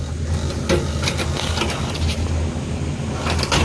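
Sharp VC-H993US VCR's tape mechanism working, with sharp clicks about a second in and again near the end, over a steady low hum.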